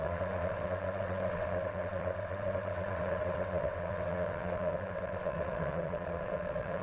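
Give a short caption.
Multirotor drone motors and propellers running steadily, picked up by the camera mounted on the drone: a constant buzz with a faint high whine over it.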